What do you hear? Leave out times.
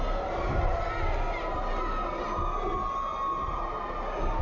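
Boxing crowd cheering and shouting, many voices at once.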